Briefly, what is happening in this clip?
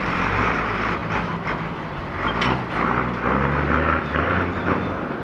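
Diesel engine of a chicken bus, a converted school bus, running past close by and pulling away down the street.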